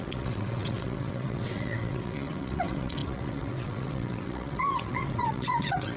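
Puppy whimpering and yipping: one short squeak about two and a half seconds in, then a quick run of high little whines near the end.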